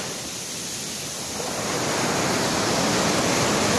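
Sea surf breaking and washing through the shallows, a steady rush that dips shortly after the start and swells again about two seconds in.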